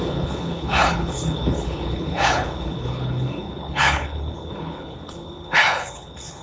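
A person breathing hard from exercise, with heavy breaths about every one and a half seconds.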